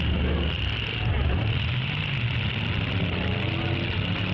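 Demolition derby cars' engines running and revving together, their pitch rising and falling, with crowd voices mixed in.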